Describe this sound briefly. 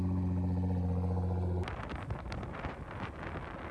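Parked Nissan GT-R and Audi RS6 idling, a steady engine hum that drifts slightly up and down in pitch.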